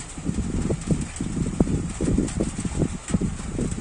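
Handling noise from fingers gripping and turning a die-cast toy car close to the microphone: irregular soft knocks and rubbing, several a second.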